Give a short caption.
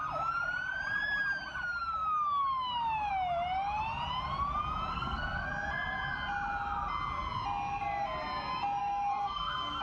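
Fire engine sirens from several vehicles at once: a slow rising-and-falling wail overlapping a two-tone hi-lo.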